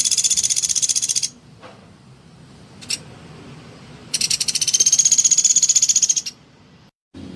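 Pelatuk beras woodpecker calling: two rapid, high-pitched chattering trills of about two seconds each, with a single short note between them.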